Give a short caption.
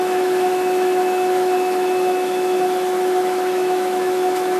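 Steady pitched whine of a MICROPLEX F36C continuous-form colour laser printer running, with a few faint clicks.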